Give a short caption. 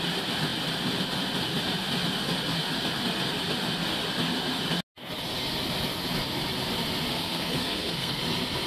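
Band sawmill running, its band blade cutting lengthwise through a log with a steady hissing whine.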